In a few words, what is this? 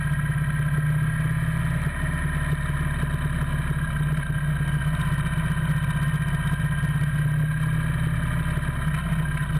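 motorcycle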